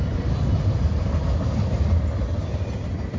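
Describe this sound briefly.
CSX double-stack container train's well cars rolling past: a steady, loud rumble of steel wheels on rail with a few faint clicks.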